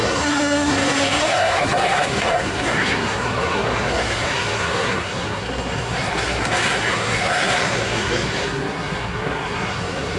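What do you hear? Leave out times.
Brushless outrunner electric motor of a radio-controlled scale Sea-Doo RXP jet ski whining, its pitch rising and falling again and again as the throttle is opened and eased through about six passes, over a hiss of water.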